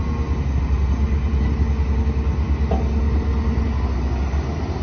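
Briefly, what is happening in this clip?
Diesel engines of earthmoving machinery running steadily.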